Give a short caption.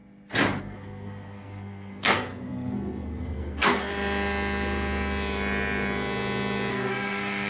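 Hoist contactors in a 1950s crane's Crompton Parkinson control panel clacking shut one after another as the hoist is started up slow: a light click.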